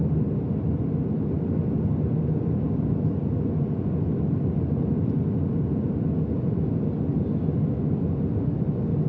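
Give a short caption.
Steady cabin noise inside an Airbus A319-100 in flight: the low, even drone of the engines and the rush of air over the fuselage, heard from a window seat over the wing.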